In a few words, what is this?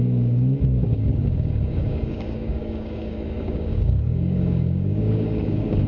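car engine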